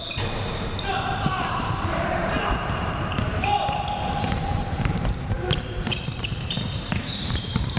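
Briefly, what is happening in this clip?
Indoor basketball game on a hardwood court: the ball bouncing, with short knocks throughout, and players' voices calling out in the gym.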